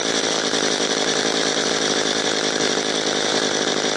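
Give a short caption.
Two-stroke chainsaw pull-started with the choke on and the throttle locked at fast idle: two short pulls on the starter cord.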